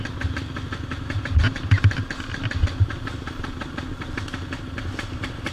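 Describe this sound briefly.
Dirt bike engine running along a rough woodland trail, with ATV engines close ahead, short revs, and knocks and rattles from the bumps.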